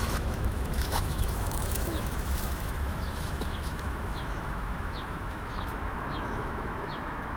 Kopli, Tallinn, Estonia - Balti Jaam
Dry leaves rustle at the tramway stop near Balti Jaam.